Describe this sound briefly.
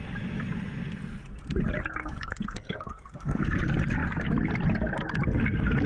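Scuba regulator breathing heard underwater.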